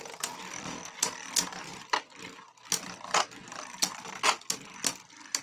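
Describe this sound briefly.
Two Beyblade Speed Storm spinning tops, Kolossal Helios and Cursed Satomb, spinning in a red plastic Beyblade stadium: a steady whir with many irregular sharp clicks as the metal-faced tops knock together and skid on the plastic bowl.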